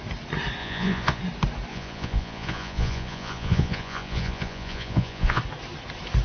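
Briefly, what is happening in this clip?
Hands pressing and rubbing over a Stamparatus stamping platform's plastic plate to push the stamp onto card.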